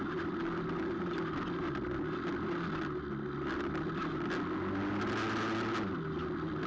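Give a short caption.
250 quad ATV engine heard close up from an onboard camera while being ridden, loud and continuous, its pitch rising and falling over and over as the throttle is opened and eased.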